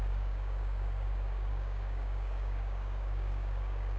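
Recorded electric fan running: a steady low hum under an even rush of moving air.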